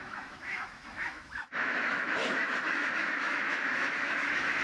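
A flock of several hundred itik (Philippine laying ducks) quacking all at once in a loud, dense, continuous din. Before it starts sharply about one and a half seconds in, only scattered quieter calls are heard.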